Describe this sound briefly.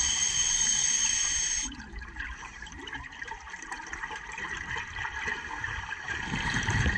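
Scuba diver breathing through an open-circuit regulator underwater: about three slow breaths, each a hissing, faintly whistling inhale through the regulator alternating with a burst of bubbling exhaust bubbles.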